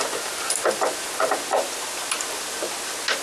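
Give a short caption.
Small irregular clicks and taps of a screw and metal parts being handled at a model airplane's metal engine mount while the screw is fitted through by hand.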